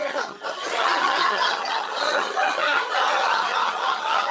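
Audience laughing, loud and continuous.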